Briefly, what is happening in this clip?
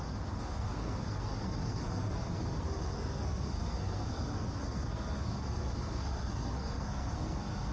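Insects chirping in a steady high, pulsing chorus, over a constant low rumble.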